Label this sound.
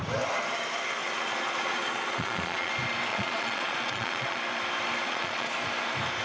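milling machine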